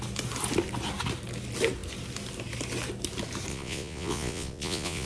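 Plastic packaging crinkling and crackling in irregular small bursts as it is handled.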